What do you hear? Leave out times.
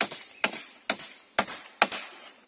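Hammer striking the wooden poles of a frame being built in the water.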